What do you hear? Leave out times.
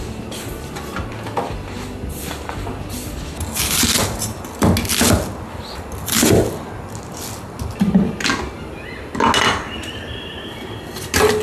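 Food-prep handling sounds: a series of irregular sharp knocks and clicks as chunks of onion and pear are cut and put into a blender jar.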